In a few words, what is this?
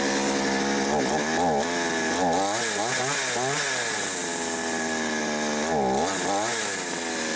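chainsaw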